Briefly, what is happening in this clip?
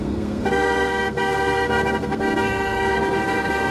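A vehicle horn honking in long, steady blasts with short breaks between them, over the noise of the vehicle driving across rough ground.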